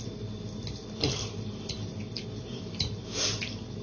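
A person chewing food with the mouth close to the microphone: a handful of short, wet mouth clicks and smacks at irregular intervals.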